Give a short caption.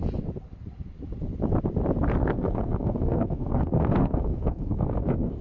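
Wind buffeting the microphone.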